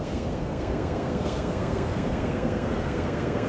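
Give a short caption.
Ocean surf breaking on a sandy beach, a continuous wash that swells and eases as the waves come in, with wind rumbling on the microphone.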